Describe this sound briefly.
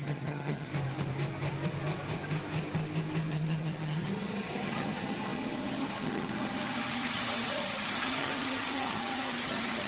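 A pro stock pulling tractor's diesel engine idles.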